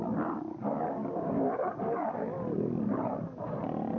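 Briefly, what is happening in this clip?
Male lions growling and snarling as they fight, overlapping rough calls one after another without a break.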